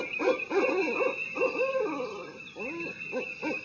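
Owls hooting, many arching calls overlapping one another, over a steady high drone.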